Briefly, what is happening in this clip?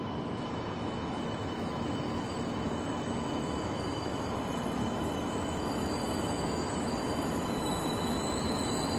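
E2 series Shinkansen train approaching the platform to stop, its running noise growing steadily louder throughout.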